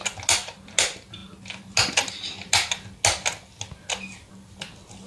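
The plastic symbol dial of an L.O.L. Surprise Under Wraps capsule's combination lock clicking as it is turned notch by notch: sharp single clicks about half a second to a second apart, growing fainter and sparser in the last couple of seconds.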